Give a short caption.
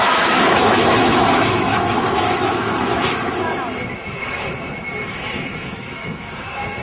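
Jet aircraft flying past in formation.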